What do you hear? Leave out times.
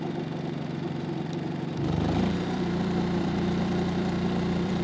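Yamaha EF3000iSE inverter generator's single-cylinder four-stroke engine starting up.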